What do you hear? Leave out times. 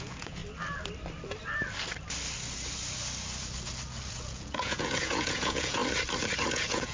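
Rice grains dry-roasting in a clay pot over a wood fire, stirred with a wooden spatula: grains scraping and rustling against the clay, with crackling from the hot grains.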